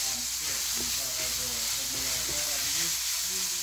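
Crumbled pork sausage sizzling steadily as it fries on a nonstick electric grill plate, with a spatula pushing it around near the end.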